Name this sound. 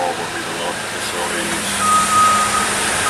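reversing alarm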